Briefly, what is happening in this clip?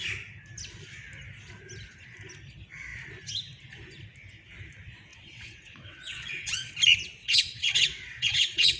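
A flock of birds chirping and squawking.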